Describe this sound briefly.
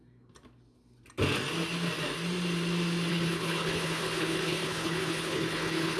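Personal bullet-style blender: the cup clicks into place on the motor base.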